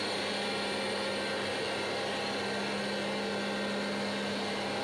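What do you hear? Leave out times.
Pneumatic vacuum powder conveyor running while it conveys milk powder to a mixer: a steady machine hum with several constant tones, broken by four short, sharp hisses of air.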